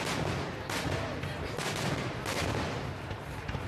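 Fireworks finale: aerial shells bursting with a loud bang about every second, smaller pops and crackle between them, over a continuous low rumble.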